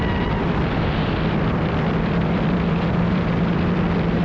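Jet ski engine running at speed, a steady drone under the rush of wind and spraying water.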